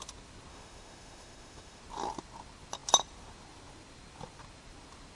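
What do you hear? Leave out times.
Scattered small clicks and taps of a socket wrench working the 12 mm gear oil drain plug on a Kymco Agility 50 scooter's gear case.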